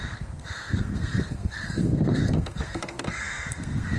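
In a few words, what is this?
crow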